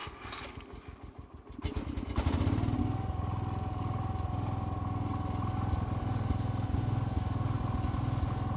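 Wheel Horse lawn tractor engine being restarted after a stall: it cranks unevenly for about two seconds, catches, then runs steadily with a constant high whine over it as the tractor drives off. The uploader blames the stalling on a carburettor problem.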